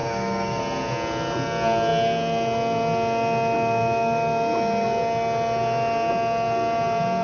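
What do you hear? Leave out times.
Haas VF2 CNC vertical mill cutting aluminium under flood coolant: a steady, high-pitched whine of several tones from the spindle and cutter, over the hiss of the coolant spray.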